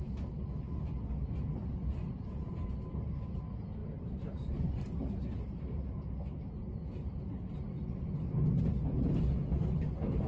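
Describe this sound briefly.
Inside the passenger coach of a British Rail Class 387 Electrostar electric multiple unit running at speed: a steady low rumble from the wheels on the rails, with a faint steady hum over it.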